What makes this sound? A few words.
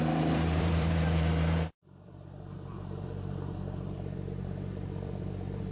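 tractor engine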